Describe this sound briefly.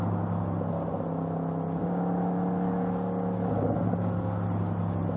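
Audi RS6 Avant's 4.0-litre twin-turbo V8 running under way at fairly steady revs.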